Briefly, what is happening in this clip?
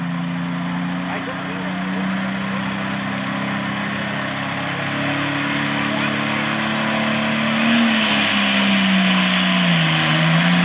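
Turbocharged diesel engine of an International Light Pro Stock pulling tractor running at full throttle under the load of the weight-transfer sled.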